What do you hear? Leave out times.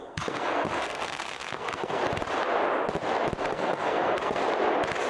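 Consumer firework cake firing continuously.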